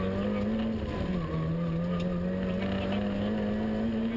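Citroën AX GTI rally car's four-cylinder engine at full acceleration, heard from inside the cabin. The revs climb, drop sharply at an upshift about a second in, then climb steadily again.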